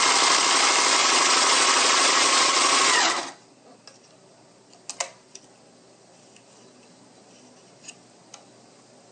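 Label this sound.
sewing machine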